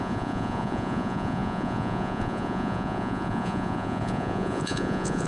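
Steady low mechanical hum from the Pit Boss pellet smoker's fan, which is still running at its low setting. A single short click comes about five seconds in.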